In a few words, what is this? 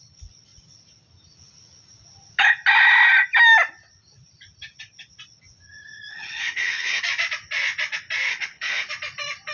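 rooster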